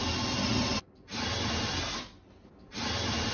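Table saw cutting wood: a loud, steady noise over a low motor hum, in three stretches, each broken off by a short silence.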